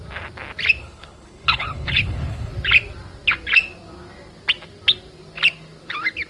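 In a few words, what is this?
budgie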